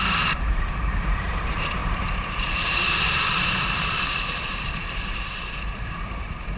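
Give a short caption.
Airflow rushing over the microphone of a paraglider pilot's camera in flight: a low rumble with steady high whistling tones on top that shift in pitch several times.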